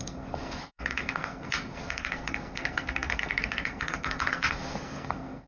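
Computer keyboard typing: a quick, irregular run of keystrokes starting about a second in and stopping shortly before the end.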